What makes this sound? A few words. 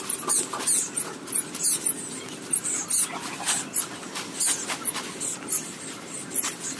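scraping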